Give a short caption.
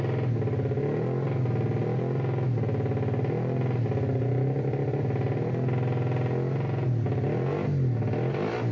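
Honda GTR150 race bike's single-cylinder four-stroke engine revved with no load on its paddock stand.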